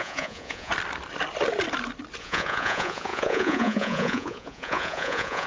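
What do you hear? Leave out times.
Ice auger boring through thick river ice: a rough grinding scrape.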